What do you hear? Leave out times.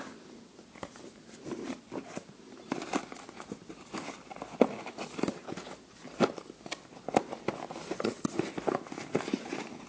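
Hands working open a tight black cardboard packet and sliding out paper manuals.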